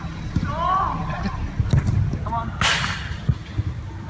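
A futsal ball kicked hard: one sharp smack about two seconds in, the loudest sound, followed a little under a second later by a second, noisier impact, with players shouting in the distance.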